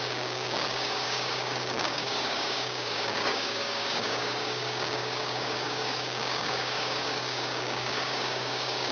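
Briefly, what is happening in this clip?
Suzuki outboard motor running steadily as the boat planes at speed, a constant low drone under a loud rush of wind and water.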